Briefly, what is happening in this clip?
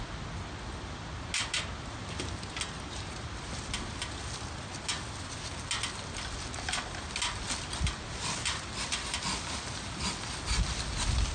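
Irregular sharp snaps and clicks of cut branches and twigs being handled.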